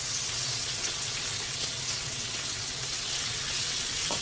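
Meat and vegetables sizzling on a hot electric tabletop grill plate, a steady even hiss of frying.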